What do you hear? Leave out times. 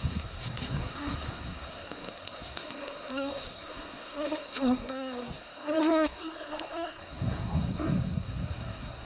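Flying insects buzzing close by, the drone swelling and wavering in pitch as they pass.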